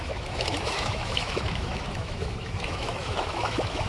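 Small waves lapping and trickling over sand and rocks at the water's edge, with irregular little splashes and gurgles.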